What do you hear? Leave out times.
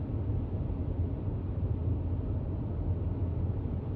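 Steady low rumble of a car cruising along a highway, tyre and road noise mixed with the engine, heard from inside the cabin.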